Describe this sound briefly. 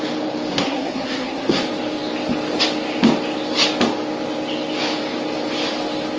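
A cat and a dog play-fighting on a tiled floor: scattered soft knocks and scuffs, about half a dozen.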